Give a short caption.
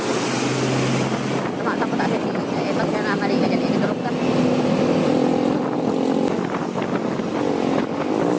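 Honda ADV 160 scooter's single-cylinder engine running at low speed in traffic, under steady wind noise on the microphone.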